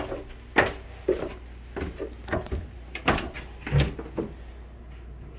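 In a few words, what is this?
footsteps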